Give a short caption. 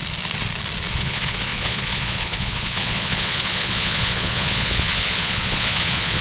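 Campfire burning fresh green cedar boughs: a steady hiss and sizzle with scattered small crackles.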